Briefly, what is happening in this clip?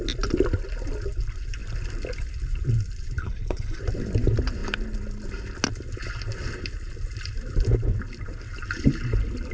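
Muffled underwater sound from a camera in its waterproof housing: a steady low rumble of moving water with irregular bursts of bubbling and gurgling.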